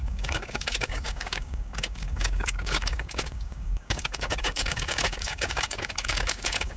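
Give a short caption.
Small plastic nail supplies handled by hand.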